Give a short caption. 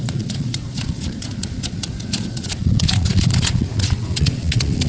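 Dry crackling and scraping as a bamboo stick scrapes the charred, crisp scales off a snakehead fish roasted in burning straw.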